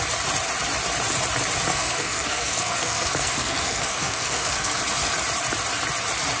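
Thick prawn curry simmering and sizzling steadily in a frying pan over high heat.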